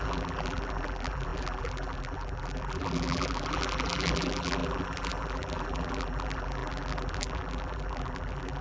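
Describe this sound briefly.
Sea swells surging and washing over a rocky reef edge, building up in several loud washes, with wind rumbling on the microphone.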